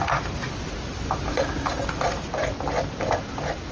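Scattered small clicks and ticks of a screwdriver turning out the small screws that hold the LED cluster board in a traffic light module, with one sharper click about a third of a second in.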